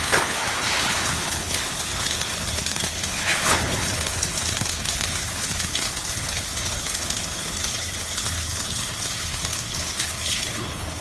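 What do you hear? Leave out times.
CO2 gas-shielded arc welding on steel: the welding arc crackles and sizzles steadily as the bead is laid.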